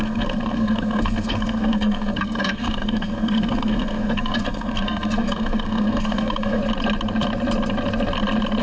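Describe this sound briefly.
A 7¼ inch gauge miniature railway locomotive getting under way and running along the track, a steady drone with irregular clicks throughout.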